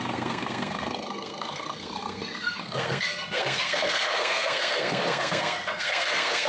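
Dump truck engine running as the loaded bed tips up; from about three seconds in, soil and rocks slide out of the bed and tumble onto the pile with a loud, rushing, clattering noise.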